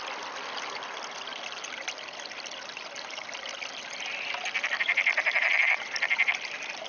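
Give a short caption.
A frog calling close by.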